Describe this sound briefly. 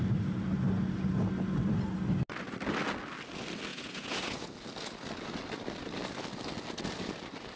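Ride noise from a moving bus.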